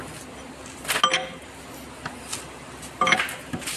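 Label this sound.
metal strike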